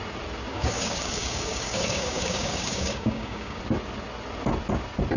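A kitchen tap runs for about two seconds with a steady hiss and then shuts off. A second or so later come several sharp clacks and knocks from a metal garlic press being squeezed over a wooden cutting board.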